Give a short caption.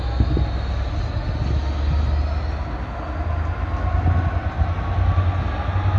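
Train accelerating, its motor whine rising steadily in pitch over a low rumble.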